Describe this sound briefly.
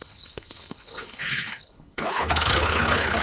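A few light clicks and taps as a wire chain hook is fastened to a toy tractor.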